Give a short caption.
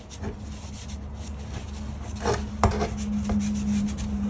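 Cloth rubbing along a steel drawknife blade as it is wiped down, a faint scratchy sound.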